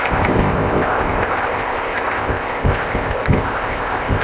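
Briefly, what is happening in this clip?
Steady wind and rolling noise of a bicycle ride, picked up by a camera mounted on the bike, with a few faint ticks along the way.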